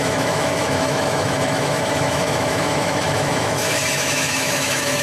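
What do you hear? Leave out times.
Charnwood W730 14-inch bandsaw running steadily with a constant hum.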